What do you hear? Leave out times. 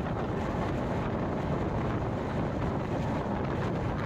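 Steady running rumble and wind rush of the 16352 Nagercoil–Mumbai CSMT express passenger train in motion, heard on board.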